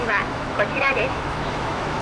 Osaka, Morinomiya subway station entrance - speaker announcement
voice recorded from a small, gritty speaker attached above stair.
南河内郡 (Minamikawachi District), 近畿 (Kinki Region), 日本 (Japan), 30 April 2013, 19:12